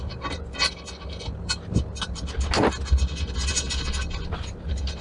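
Small metal hardware being handled at a winch on a steel stand base: a run of irregular small clicks and scrapes, with the loudest click about two and a half seconds in.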